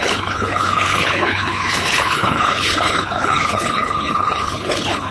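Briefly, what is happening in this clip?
Muddy water sloshing and churning as a tractor-drawn rotavator tills a flooded paddy field, over the steady low drone of the tractor's engine.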